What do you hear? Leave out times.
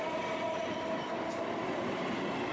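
Electric multiple unit suburban trains running past at speed: a loud rushing and clatter of wheels on the rails, with a steady whine that rises slowly in pitch.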